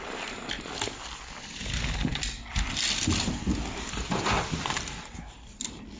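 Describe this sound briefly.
Clicks, rattles and rubbing of a Soul Eater mini crossbow being handled while its string is fitted.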